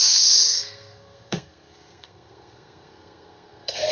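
Lightsaber sound board playing its ignition effect through the hilt's speaker: a loud hissing surge under a second long that settles into a faint steady electric hum. There is a single click about one and a half seconds in, and the second saber's ignition surge starts at the very end.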